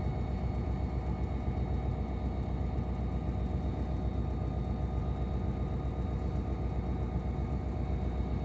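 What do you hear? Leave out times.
NJ Transit PL42AC diesel locomotive idling with a steady rumble while its train stands at the crossing.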